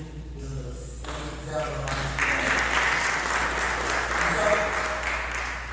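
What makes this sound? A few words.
applause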